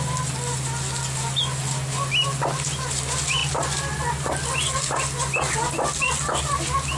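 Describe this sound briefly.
A hen clucking to her brood while the chicks peep in short high notes, with scattered light clicks and a steady low hum underneath.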